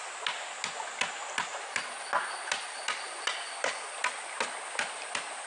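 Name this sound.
bamboo pole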